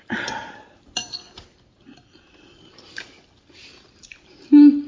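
A metal fork clicks against a bowl while a woman chews, and near the end she hums two short, loud closed-mouth "mm"s.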